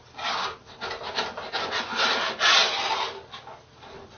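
Small metal grill scraper scraping the bottom of a large cast iron skillet full of milk gravy, in about five strokes, the loudest near three seconds in. It is lifting the browned bits off the pan's bottom.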